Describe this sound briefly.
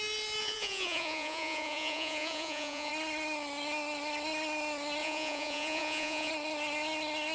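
Electric motorcycle disc horn sounding continuously while submerged in a tank of water, one steady blaring tone.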